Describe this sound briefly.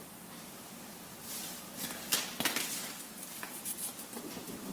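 Two small dogs playing on a tiled floor: quiet, scattered patter and scrabbling of paws and claws on the tiles, with a few louder scuffles.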